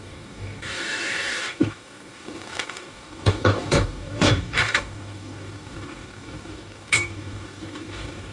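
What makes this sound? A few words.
cookware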